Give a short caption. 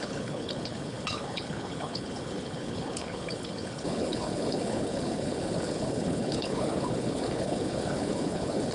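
Battered pieces deep-frying in hot oil in a cast-iron pot.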